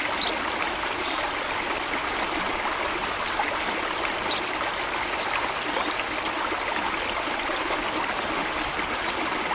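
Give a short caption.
Water of a stream running and trickling, a steady, unbroken rush without deep rumble. A few faint, brief high-pitched sounds are scattered through it.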